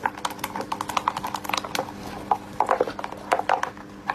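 A hard clear plastic box scraping and knocking across a wooden tabletop, in a quick, uneven run of clicks and clatters.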